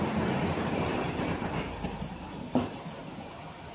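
A steady low rumbling noise that fades after about two and a half seconds. Near the end there is a single sharp knock, a kitchen knife set down on the plastic cutting board.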